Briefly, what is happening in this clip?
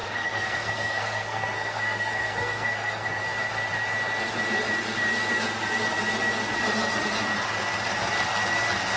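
Bimby (Thermomix) cooker-blender puréeing blanched broccoli into a cream. A click as the lid is locked on.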